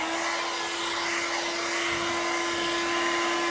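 Handheld hair dryer switched on and running: its motor whine rises within a fraction of a second to a steady pitch over a steady rush of blown air.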